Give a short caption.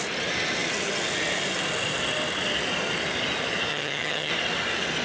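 Radio-controlled Volvo wheel loader model working a bucket of soil, its small electric drive and hydraulic motors whining over the steady din of a busy hall.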